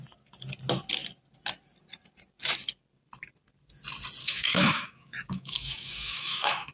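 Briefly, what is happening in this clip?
A hinged plastic sauce cup being opened: sharp clicks and taps as a utility-knife blade cuts the sticker sealing it.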